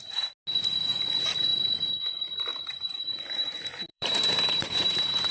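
Dry leaf litter rustling and crackling as hands work over the forest floor, with a sharp snap about four and a half seconds in. A steady high-pitched whine runs underneath, and the sound cuts out completely twice, briefly.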